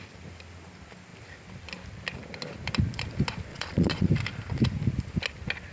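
Chopsticks clicking and scraping against a metal wok as noodles are stirred: irregular sharp clicks, sparse at first, then louder and busier from about two and a half seconds in.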